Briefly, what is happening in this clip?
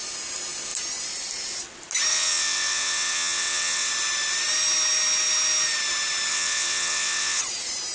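3Doodler 3D printing pen's motor whining steadily as it extrudes plastic filament.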